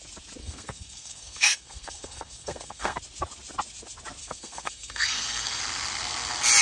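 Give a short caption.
Circular saw cutting old scrap wood boards. Light knocks of boards being moved come first.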